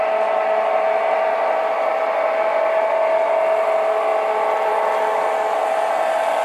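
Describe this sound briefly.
Electric motors of model trains running around the track: a steady, high motor whine over a rushing hiss.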